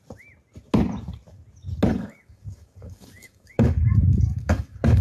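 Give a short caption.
Firewood being chopped.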